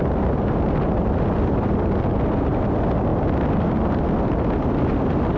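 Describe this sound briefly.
Steady wind rumble on the microphone over road and engine noise from a vehicle driving at a constant pace.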